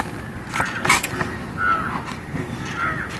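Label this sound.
bird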